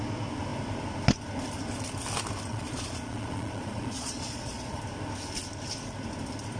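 Aluminium foil crinkling in short rustling spells as it is laid and pressed over a cooking pot, over a steady background hum. A single sharp click comes near one and a half seconds in.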